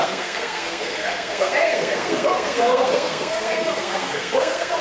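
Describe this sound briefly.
Voices talking or vocalizing throughout, with no other distinct sound standing out.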